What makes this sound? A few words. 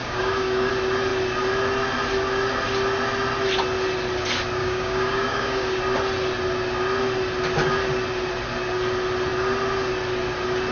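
electric motor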